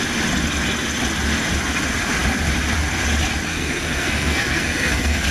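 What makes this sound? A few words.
tiltrotor aircraft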